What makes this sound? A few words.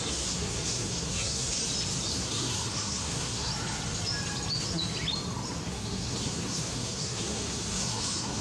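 ambient noise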